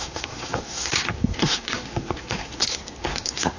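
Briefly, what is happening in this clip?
Paper and card being handled while packing an order: rustling, creasing and sliding of sheets.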